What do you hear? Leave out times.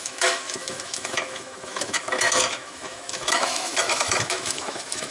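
Metal spanners clinking and scraping on the nut of a compression fitting on a copper water pipe as it is worked loose.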